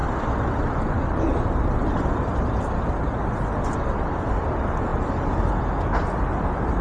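Steady outdoor city ambience: a low, even rumble of distant traffic.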